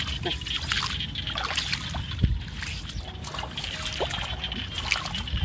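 Shallow water trickling and splashing as hands and feet move through a flooded grassy field, with scattered small clicks.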